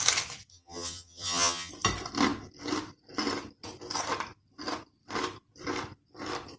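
A loud crunchy bite into crispy deep-fried, flour-coated pork belly, then steady crunching chews about twice a second, close to the microphone, dying away near the end.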